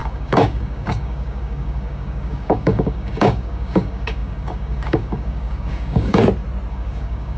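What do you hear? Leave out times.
A cat pawing at the water in a plastic pet drinking fountain, making a run of irregular sharp taps over a low steady hum.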